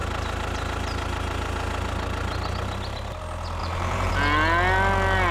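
A cow moos once, a long call rising then falling in pitch, about four seconds in. Under it runs a steady low engine hum.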